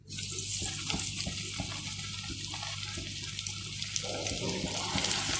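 Hot coconut oil sizzling and crackling as battered, crumb-coated onion rings are dropped in to deep-fry. The sizzle starts a moment in, after a brief silence.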